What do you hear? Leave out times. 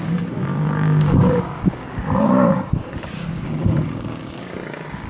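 Lions growling and snarling in short bouts, with several sharp knocks in between.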